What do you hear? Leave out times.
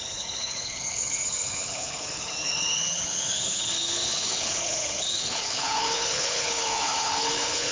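CopterX 450SE electric RC helicopter spooling up.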